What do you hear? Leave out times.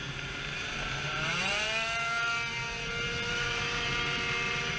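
Tuned 70cc two-stroke Minarelli scooter engine with a 2Fast cylinder and HK expansion exhaust, revving hard on track.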